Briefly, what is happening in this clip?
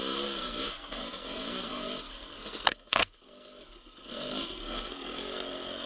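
KTM 300 XC-W TPI two-stroke dirt bike engine revving up and down over and over under load.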